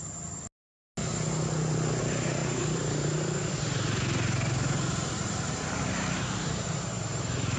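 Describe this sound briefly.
Road traffic going past: several vehicles swell up and fade away in turn, over a steady high-pitched whine.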